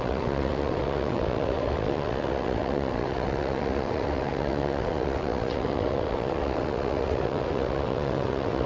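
Steady rush of turbulent river water flowing out below a dam's powerhouse, an even, unbroken noise with a faint steady hum in it.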